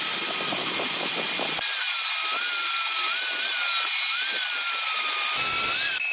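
Angle grinder with a sanding disc running against wood spinning on a lathe: a steady, wavering whine over the hiss of sanding. Near the end a motor whine falls in pitch as it winds down.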